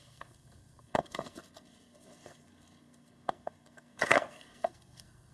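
Clunks and scrapes of an aluminium intake manifold being worked loose and lifted off a Honda J35 V6: a handful of separate knocks, the loudest scrape near the end.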